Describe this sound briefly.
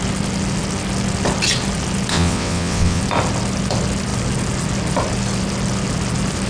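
Tomato sauce sizzling steadily in a skillet, with a few faint knocks of a chef's knife against a wooden cutting board as a cooked chicken breast is sliced.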